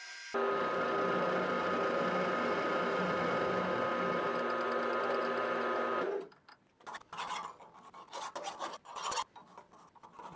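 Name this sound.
milling machine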